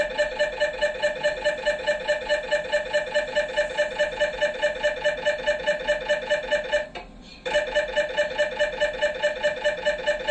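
MRI scanner's gradient coils running a diffusion-weighted (DWI) sequence: a loud pitched buzzing that pulses evenly about three to four times a second. It stops briefly about halfway through and then resumes at the same rhythm.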